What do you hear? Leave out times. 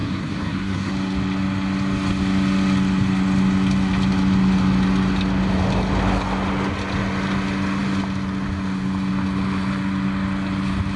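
Tractor engine running steadily at working speed, driving a flail mulcher whose spinning flails shred weeds and pumpkin vines with a constant hum and a dense chopping, crunching noise.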